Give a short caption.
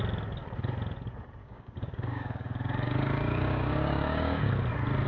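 Motorcycle engine running under way.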